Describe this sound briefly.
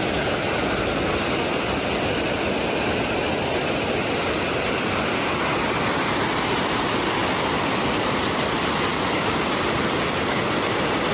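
Loud, steady rushing of a fast whitewater mountain river running over rocks.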